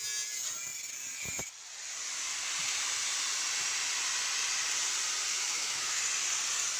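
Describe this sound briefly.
Bosch GWS 060 angle grinder's abrasive disc cutting into a steel angle iron, a loud harsh hiss with several short breaks.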